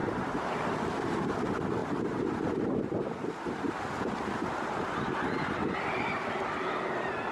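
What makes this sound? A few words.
outdoor ambience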